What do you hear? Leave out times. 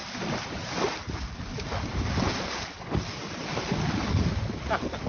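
Wind buffeting the microphone over the rush and splash of a sailing yacht's bow wave as the hull cuts through the sea. The sound is a gusty low rumble mixed with water spray.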